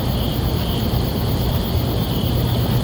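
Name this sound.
cricket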